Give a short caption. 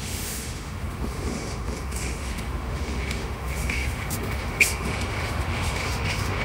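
Domestic cat purring, a low steady rumble, with small scattered clicks as it chews grass.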